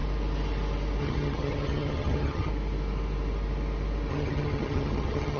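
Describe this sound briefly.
Diesel engines of a Hitachi Zaxis 210F excavator and a Mitsubishi Fuso dump truck running steadily, a constant drone.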